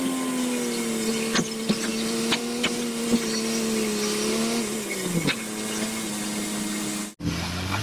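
Truck engine heard from inside the cab while driving slowly, a steady whirring hum that dips in pitch about five seconds in, with a few light clicks. The sound cuts out for a moment near the end.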